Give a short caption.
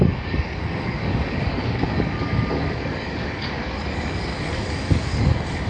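Container freight train's loaded wagons rolling past close by. A steady noise of wheels on rail is broken by irregular knocks as the wheels cross rail joints, with a thin high squeal from the wheels.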